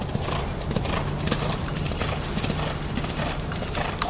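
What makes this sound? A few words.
horse hooves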